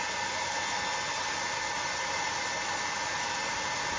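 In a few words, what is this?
hair dryer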